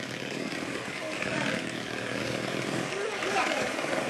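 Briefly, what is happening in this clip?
Handheld electric mixer running steadily, its beaters whisking butter, sugar and eggs into cake batter.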